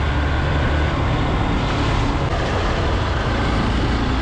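Motorcycle riding at a steady pace, a constant low engine hum under wind rush on a helmet-mounted camera's microphone.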